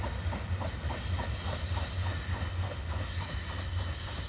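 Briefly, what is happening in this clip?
Freight cars of a CN manifest train rolling past and away. A steady low rumble carries the clickety-clack of wheels over rail joints.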